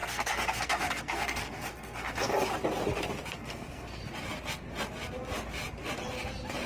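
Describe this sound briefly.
A thin blade sawing through a styrofoam box lid, cutting out a round hole: many short, irregular scraping strokes of the blade against the foam.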